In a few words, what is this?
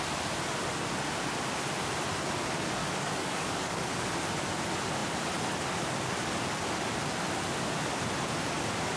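stream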